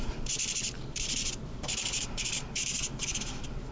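Felt tip of a Stampin' Blends alcohol marker scribbling on vellum cardstock: a quick series of short strokes, about two a second.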